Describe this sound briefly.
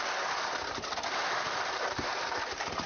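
Wet concrete pumped through a flexible concrete-pump hose, spattering out of the hose end into a foundation trench: a loud, steady crackling and splattering rush.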